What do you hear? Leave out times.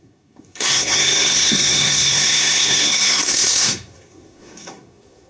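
Catpower 4226 cordless impact wrench driving a 10 mm by 150 mm lag screw into a wooden log.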